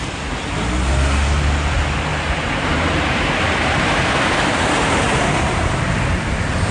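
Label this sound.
ambient noise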